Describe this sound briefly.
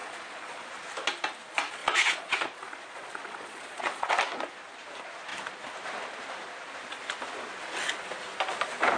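Lengths of aluminium angle being handled, laid against each other and clamped on a workbench.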